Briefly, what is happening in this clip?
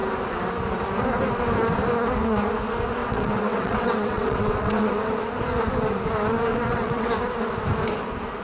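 Honeybees buzzing at a hive entrance: the steady hum of many bees flying in and out.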